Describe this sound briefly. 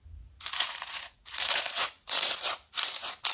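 Hands squishing and stretching slime studded with small foam beads: irregular sticky crackles and pops as the slime pulls apart and air pockets burst.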